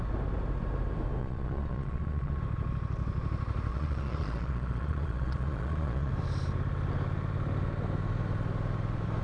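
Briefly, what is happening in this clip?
Triumph Speed Twin's parallel-twin engine running steadily under way, with wind and road noise.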